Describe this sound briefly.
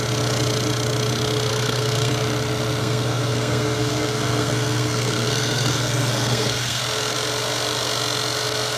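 Laser engraving machine running as it marks a steel 1911 pistol slide: a steady electric buzz and hum with a constant high hiss.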